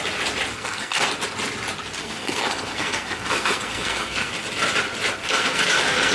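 Handling noises from grow-tent frame parts and connectors: scattered clicks and rustling, with a sharp knock about a second in and a louder flurry of clatter around five and a half seconds in.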